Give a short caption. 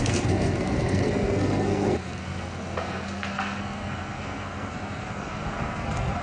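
Car driving on a road: steady engine and tyre rumble, in several clips that cut abruptly from one to the next.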